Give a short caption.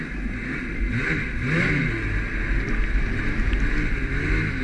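Ski-Doo snowmobile engine running while riding through deep fresh snow.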